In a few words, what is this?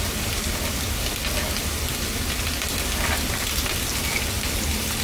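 frying food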